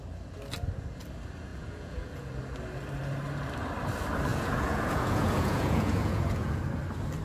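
A car drives past: its engine and tyre noise builds up to a peak about five and a half seconds in, then starts to fade.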